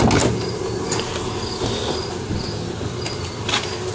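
A car door's latch releasing and the door swinging open: a quick run of sharp clicks and a clunk just after the start, then a couple of faint clicks near the end.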